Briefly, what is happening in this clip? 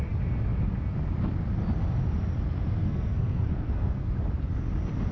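Steady wind buffeting on the microphone of a camera carried on a moving motorcycle, a low rumble mixed with the bike's engine and tyre noise on the road.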